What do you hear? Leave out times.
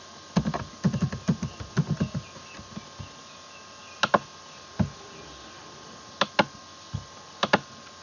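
Computer keyboard typing and mouse clicks.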